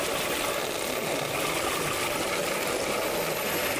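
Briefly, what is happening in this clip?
Steady rush of flowing water, with faint indistinct voices underneath.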